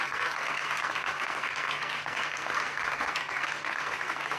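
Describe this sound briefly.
Audience applauding.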